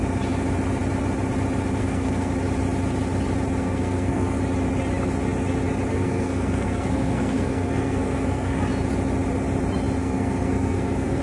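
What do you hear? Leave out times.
Steady hum of an idling engine or motor, holding one pitch with several even tones.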